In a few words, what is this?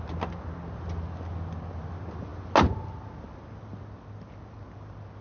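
gunshot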